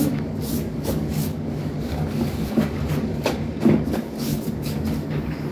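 A paper napkin rubbed in short, irregular strokes over the dusty plastic casing of an inkjet printer, wiping the dust off.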